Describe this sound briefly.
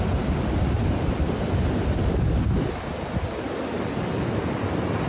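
A waterfall's white water crashing over rocks.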